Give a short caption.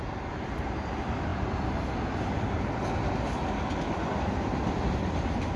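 Freight train's empty auto rack cars rolling past, a steady rumble of steel wheels on rail with some clickety-clack.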